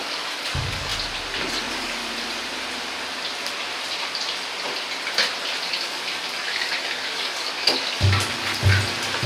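Battered chicken pieces deep-frying in hot oil in a wok: a steady sizzling crackle with scattered sharp pops. Low thumps come in about a second before the end.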